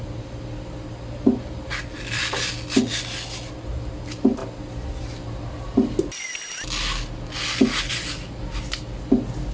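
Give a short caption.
Kitchen knife slicing through ripe mango flesh.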